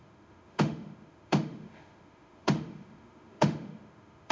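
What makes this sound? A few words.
shoe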